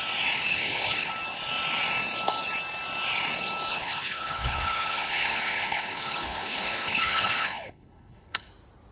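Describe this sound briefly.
Xiaomi Mi Vacuum Cleaner Mini handheld vacuum running, its brush nozzle working along a window sill track, with a few knocks.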